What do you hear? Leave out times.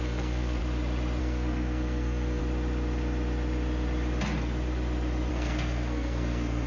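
John Deere compact tractor's diesel engine running steadily at a constant pitch, heard from the operator's seat.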